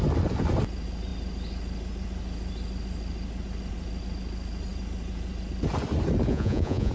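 Wind buffeting the microphone of a moving vehicle. It drops out about half a second in to a steadier, quieter low hum with a faint thin high tone, then the wind rumble returns near the end.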